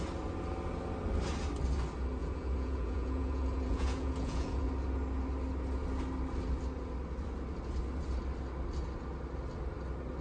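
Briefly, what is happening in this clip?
Transbus Trident double-decker bus heard from inside while on the move: its diesel engine gives a deep, steady rumble with an engine note that rises and falls. Several knocks and rattles come from the body.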